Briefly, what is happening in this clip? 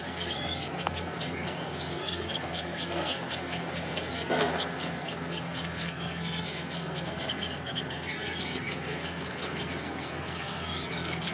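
Chorus of small songbirds chirping and trilling continuously.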